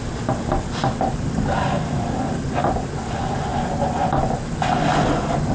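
Hands pressing and rubbing a freshly glued sandpaper sheet flat onto an MDF sanding board: soft scratchy rubbing of palms on the grit, with several light taps early on and a sharper tap about four seconds in.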